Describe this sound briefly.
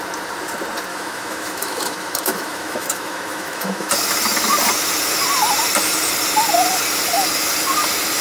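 Hot frying oil sizzling in a frying pan, with a few sharp clicks of a utensil against the pan.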